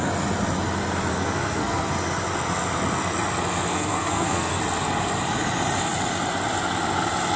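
FMWorld Star WS 8.0 tracked combine harvester running steadily under load as it cuts and threshes standing rice. Its engine and machinery make a constant drone.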